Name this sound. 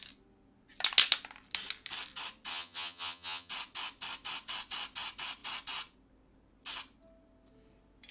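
aerosol spray can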